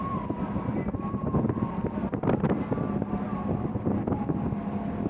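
Wind buffeting the microphone over the rush of churning seawater along a cargo ship's hull. Under it runs a steady low engine hum, with a faint wavering whistle above.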